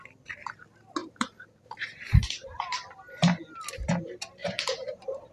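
An emu pecking grain from a feed bucket: faint, irregular clicks and taps.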